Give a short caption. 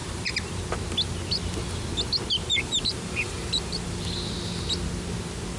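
Six-week-old chicks peeping, with many short, high chirps scattered throughout.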